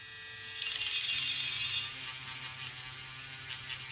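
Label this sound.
power sander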